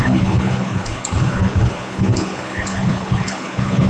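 A handful of faint, irregular computer mouse clicks over a low, steady hum.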